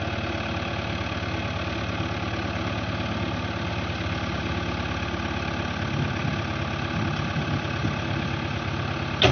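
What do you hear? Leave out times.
JCB 3DX backhoe loader's diesel engine running under load while the backhoe works through brush, with scattered sharp cracks and knocks.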